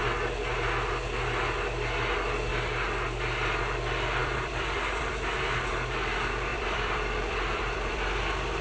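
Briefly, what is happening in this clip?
Heavy diesel engine of a Caterpillar prime mover running steadily while reversing a swing wheel low loader laden with a drill rig.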